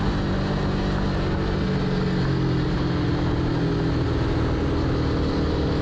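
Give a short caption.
Four-cylinder sport motorcycle engine heard on board at speed over steady wind rush.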